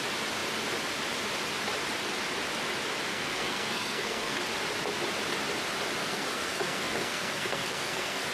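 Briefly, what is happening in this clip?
Heavy rain pouring steadily, a dense even hiss with now and then a sharper tick.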